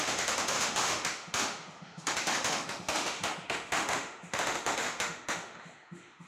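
A string of firecrackers going off in a dense, rapid crackle of loud bangs that thins out and stops about five and a half seconds in.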